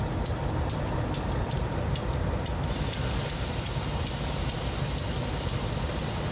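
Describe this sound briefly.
Diesel freight locomotives idling, a steady engine rumble under a loud hiss.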